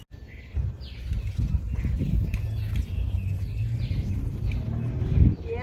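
Small birds chirping now and then: short, high, falling notes over a steady low outdoor rumble. A single thump comes near the end.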